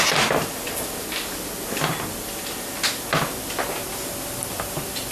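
Kitchen clatter of a spatula and a stainless steel frying pan knocking and scraping on the stove: a quick cluster of knocks at the start, then a few light single taps.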